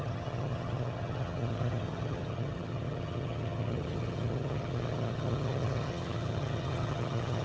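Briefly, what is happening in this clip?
A combine harvester's diesel engine running steadily while it cuts soybeans: a constant low hum with an even mechanical rush over it, unchanging in pitch.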